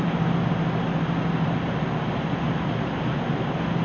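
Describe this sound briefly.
KiHa 75 diesel railcar's engine idling while the train stands at a station platform, heard from inside the car: a steady, even hum with no change in pitch.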